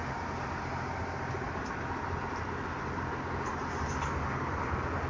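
Belt-driven stationary threshing machine (patoz) running steadily under load, a constant low mechanical drone from its drive and drum, with a few faint ticks in the middle.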